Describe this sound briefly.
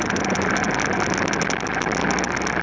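Racing kart engine running under load at speed, mixed with wind and tyre noise, picked up by a camera mounted low on the kart.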